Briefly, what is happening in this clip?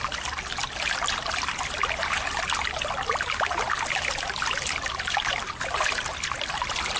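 Water splashing and trickling as fish thrash in a net crowded in the shallows and the net is worked by hand: a continuous patter of many small splashes with no pauses.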